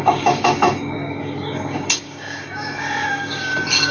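Chickens calling: a hen clucking in a quick run of calls during the first second, then a rooster crowing, one long drawn-out call near the end. A single sharp knock comes about two seconds in.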